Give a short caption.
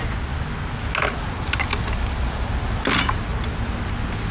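Gear being packed into a folding shopping cart: scattered light clicks and rattles.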